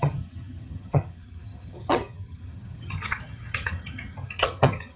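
A handful of light knocks and clicks at irregular intervals over a quiet room, the loudest near the end.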